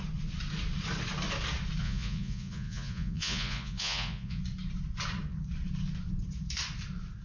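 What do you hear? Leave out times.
Wood fire crackling in a stone fireplace: a steady low rumble with about ten sharp snaps and pops scattered irregularly through it.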